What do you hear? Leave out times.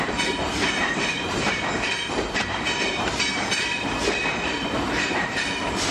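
Steam-hauled preserved train heard from on board as it runs, with a steady rumble and rhythmic wheel clatter over the rail joints.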